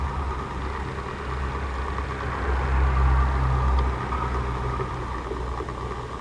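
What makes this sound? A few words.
turntable motor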